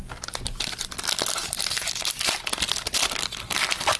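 Foil trading-card pack wrapper crinkling and crackling steadily as it is pulled open by hand.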